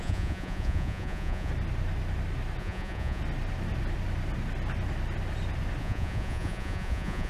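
Semi truck's diesel engine idling, a steady low hum heard from inside the cab.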